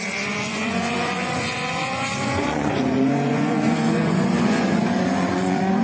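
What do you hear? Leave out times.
Racing car engines revving hard, their pitch climbing and dropping again and again as the cars accelerate along the course, with a hiss of tyre noise in places.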